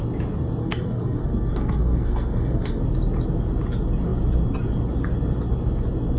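Eating sounds: chewing with wet, squishy mouth noises and scattered small clicks as boiled seafood and sides are picked apart by hand and eaten.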